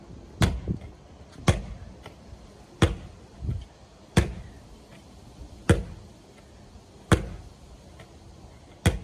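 Medicine ball slammed down onto a wooden deck and bounced to a partner again and again: about eight sharp smacks, one every second and a half or so, some followed by a softer thud as the ball is caught.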